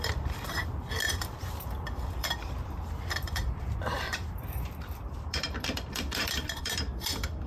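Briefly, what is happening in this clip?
Metal tools clinking and knocking in scattered strokes.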